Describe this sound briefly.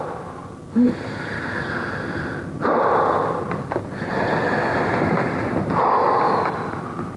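A man breathing deeply and heavily through his mouth.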